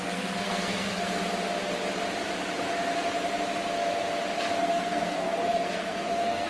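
Steady hum and hiss of electric fans running.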